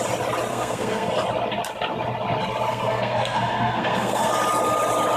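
ShopBot CNC router's axis motors running as the gantry drives a drag knife through cardboard: a steady machine hum that starts at once, with a faint tick or two. A steady high whine joins about four seconds in.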